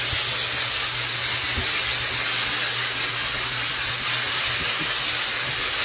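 Minced onion, garlic, ginger and chili frying in hot oil in a pan, making a steady sizzling hiss: the salted onion is giving up its water, which cooks off in the oil.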